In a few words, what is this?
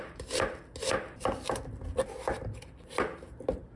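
tap water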